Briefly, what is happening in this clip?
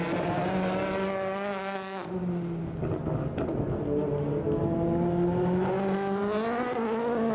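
Two WTCC touring cars with turbocharged 1.6-litre four-cylinder engines accelerating past one after the other, each engine climbing in pitch through the gears with short breaks at the upshifts. A hiss of wet-tyre spray rises as the first car goes by.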